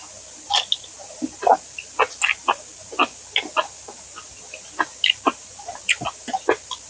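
Close-up eating sounds of a person chewing roasted vegetables: short, irregular mouth clicks and soft crunches, a few each second.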